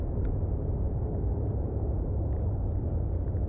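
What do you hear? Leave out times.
Boat's outboard motor running under way, a steady heavy low rumble.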